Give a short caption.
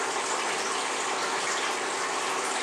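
A steady, even hiss of background noise with no distinct events.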